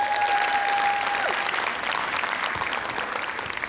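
Audience applauding at the end of a talk, the clapping slowly dying down. Near the start, one person gives a long, rising, held whoop over the clapping.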